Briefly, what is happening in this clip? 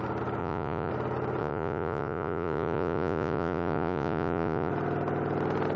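Victory Cross Roads motorcycle's V-twin engine running at a steady cruising pace.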